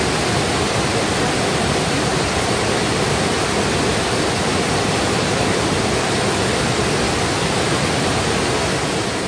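A waterfall in heavy flow, rushing steadily as it pours down over rocks into a stream.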